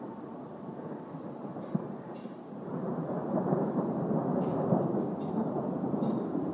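Thunder rumbling, swelling much louder about two and a half seconds in and rolling on steadily.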